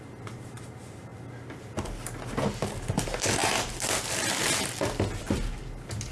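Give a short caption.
A sealed trading-card box being opened by hand: faint clicks of cards being handled.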